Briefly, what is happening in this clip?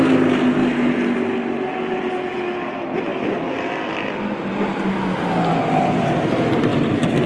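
GT3 race car engines running past.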